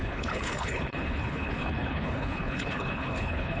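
Steady rush of wind and moving creek water, with a few faint splashes from a hooked smallmouth bass thrashing at the surface as it is drawn in to the bank.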